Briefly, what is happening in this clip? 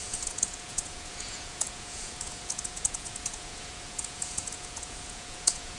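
Computer keyboard keystrokes as a terminal command is typed: faint clicks in short irregular runs, over a low steady hiss and a faint steady tone.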